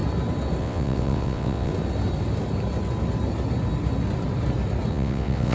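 Outdoor air-conditioning condensing unit running, its fan and compressor giving a steady whoosh and hum with a faint steady whine. The system has a refrigerant leak and has frozen up.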